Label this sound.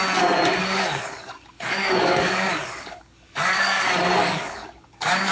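immersion blender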